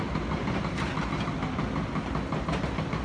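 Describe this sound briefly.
Several hydraulic excavators running their diesel engines, with a dense, continuous rapid clatter of their demolition attachments breaking and crushing concrete rubble.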